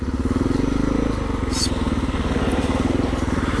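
Dual-sport motorcycle engine running steadily under way on a gravel road, heard from the rider's own bike, with a brief hiss just under two seconds in.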